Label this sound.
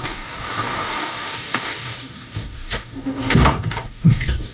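goat and hay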